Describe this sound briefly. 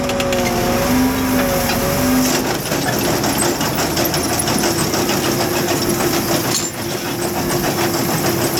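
A John Deere tractor pulling a peanut digger-inverter: the digger's rods rattle and the engine runs loud with a steady hum.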